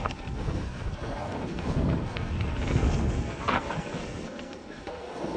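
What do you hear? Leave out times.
Wind buffeting the camera microphone as a mountain bike rolls fast down a loose, rocky trail. Under it run tyre noise on gravel and scattered rattles and knocks from the bike.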